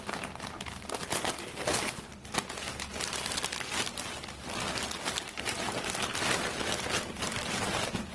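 Plastic courier mailer bag crinkling and rustling steadily as it is handled and opened, with a plastic-wrapped box being drawn out of it.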